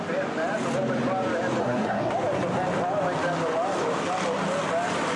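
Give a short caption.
Several hobby stock race cars' engines running around a dirt oval, their pitch rising and falling continually as they rev and ease off.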